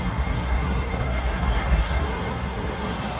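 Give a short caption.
CSX diesel locomotive running with a steady low engine rumble while a warning bell rings rapidly and evenly for most of the stretch.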